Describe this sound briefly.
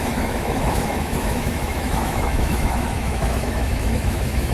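A passenger train of LHB coaches rolling past: a steady rumble of steel wheels on the rails with the clatter of wheels over rail joints.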